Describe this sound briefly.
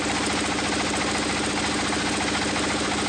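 Sawmill engine running steadily at an even pitch.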